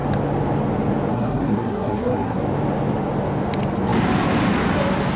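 Steady rumbling ambient noise with a low hum. About three-quarters of the way in the sound shifts and grows a little louder as a steel roller coaster train runs along its track close by.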